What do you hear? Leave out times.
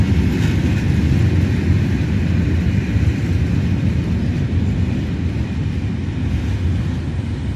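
Freight train of tarpaulin-covered wagons rolling past: a steady low rumble of wheels on the rails.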